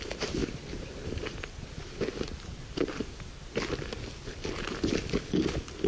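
Footsteps crunching softly and unevenly on a gravel road dusted with snow, with a few louder crunches in the second half.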